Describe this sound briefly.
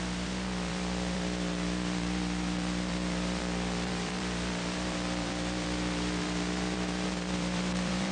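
Steady hiss with a buzzing electrical hum made of many evenly spaced tones, from an old broadcast recording with no programme sound.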